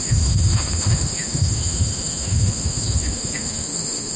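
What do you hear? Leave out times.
Steady high-pitched insect chorus, a constant shrill drone holding two pitches.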